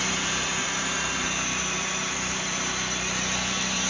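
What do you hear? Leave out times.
Wood-Mizer LT40 portable band sawmill running steadily, its engine under load as the band blade saws through a squared log.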